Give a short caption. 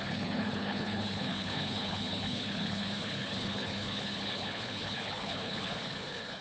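Minangkabau Express diesel multiple unit standing at the platform with its engines running: a loud, steady drone with a low hum.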